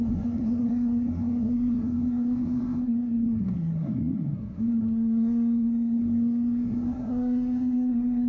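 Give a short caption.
Honda Integra Type R (DC5) four-cylinder engine running hard at high revs on track, heard from inside the cabin. Its note holds a steady high pitch.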